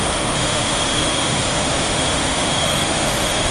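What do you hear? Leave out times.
Westinghouse J34 turbojet engine running on a test stand: a loud, steady rushing noise with a steady high whine.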